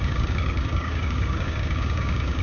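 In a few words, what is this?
boat motor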